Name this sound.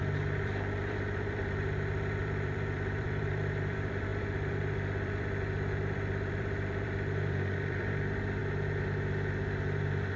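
tractor engine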